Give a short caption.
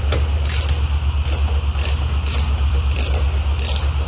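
Hand socket ratchet being swung back and forth on a bolt.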